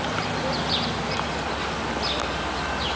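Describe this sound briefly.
Small birds chirping over and over in short, falling notes above a low, steady hum, with a few sharp clicks scattered through.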